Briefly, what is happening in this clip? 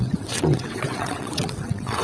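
Sea water splashing and lapping around a small outrigger boat as swimmers move beside it, with a few short, sharp splashes.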